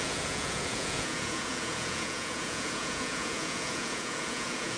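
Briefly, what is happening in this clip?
Steady steam hiss from GWR steam locomotives standing in steam.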